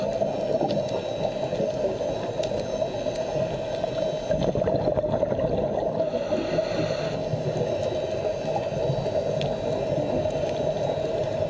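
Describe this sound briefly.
Muffled underwater noise picked up through a camera housing on a scuba dive: a steady gurgle of diver's bubbles.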